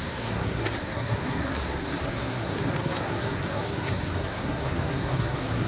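Vermicelli-coated chicken cutlets deep-frying in hot oil: a steady, faint sizzle with small scattered pops.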